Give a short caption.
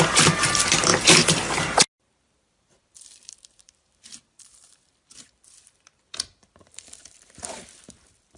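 Slime being pressed and poked by hand: dense, loud crackling and clicking of foam beads and air pockets.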